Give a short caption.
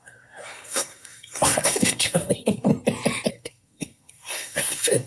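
An Alaskan Malamute breathing hard in quick, rough puffs while mouthing a person's hand in play.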